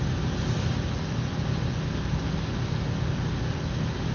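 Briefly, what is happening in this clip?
Steady, even hum and hiss of a Chevrolet Malibu hybrid running, with its engine turning and its fans on, heard from inside the cabin.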